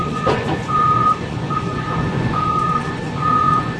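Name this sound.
excavator alarm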